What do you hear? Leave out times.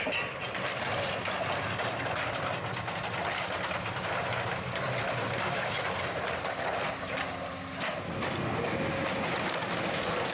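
Old timber-framed house being torn apart by an excavator's demolition grapple: wooden beams cracking and splintering, with clay roof tiles and rubble crashing down in a dense run of cracks and crunches.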